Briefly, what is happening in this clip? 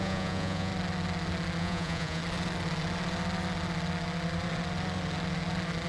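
Camera drone's motors and propellers humming steadily while it hovers, the pitch wavering slightly as the rotors adjust.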